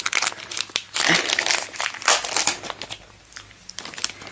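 Plastic wrapping on a pack of trading cards crinkling as it is handled, on and off, with a quieter pause near the end.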